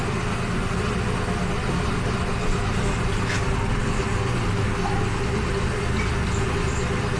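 Steady low engine-like hum in the background, with a few faint short squeaks and scratches from a marker writing on a whiteboard.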